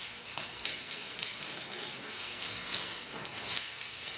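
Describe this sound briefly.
Stick-welding arc from a welding rod run off two car batteries joined by jumper cables, crackling and sputtering as it lays beads on steel brake rotors.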